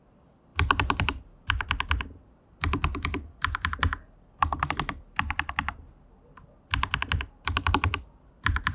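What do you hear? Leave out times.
Typing on a custom mechanical keyboard fitted with handmade ceramic keycaps alongside PBT keycaps.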